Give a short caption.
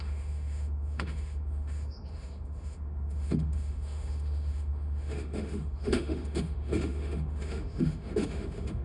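Paintbrush bristles rubbing and dabbing rust neutralizer onto rusty steel.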